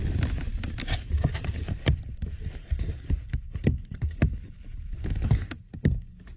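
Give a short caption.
Irregular clicks, knocks and rubbing of hands working a seat-cover clip into place beneath a seat cushion, against the seat's metal frame, over a steady low rumble.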